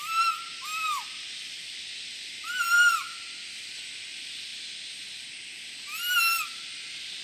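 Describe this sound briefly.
A hunter's call for luring barking deer, blown with the hands at the mouth.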